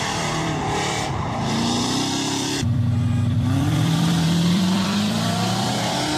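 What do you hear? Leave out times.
Vehicle engines revving and accelerating in several clips cut together, from a Ford pickup and a Mustang, with the engine note rising and falling repeatedly.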